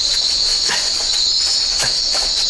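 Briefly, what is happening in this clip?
Crickets chirring steadily in a night-time chorus, with scattered soft rustles and footsteps of people moving through tall grass.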